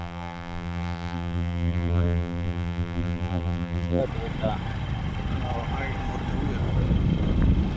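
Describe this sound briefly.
Wind rushing over the microphone with a motorcycle engine running underneath while riding along.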